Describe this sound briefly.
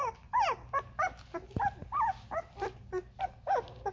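Vizsla puppies about two weeks old whimpering in many short, quick calls that slide up and down in pitch, sometimes several at once.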